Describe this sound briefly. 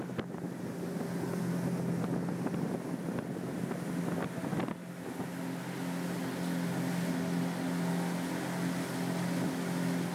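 Twin Honda four-stroke outboard motors running steadily at cruising speed, a constant engine drone over the rush of churning wake water and wind.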